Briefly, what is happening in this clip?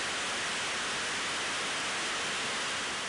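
Interorbital GPRE 7.5KNTA liquid rocket engine, a 7,500-lb-thrust hypergolic nitric acid and turpentine engine, firing on a static test stand: a very loud, steady roar.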